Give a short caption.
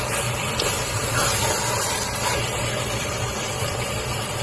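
Chicken, onion and spice mixture sizzling with a steady hiss in a stainless steel pot as it is stirred with a wooden spatula, over a steady low hum.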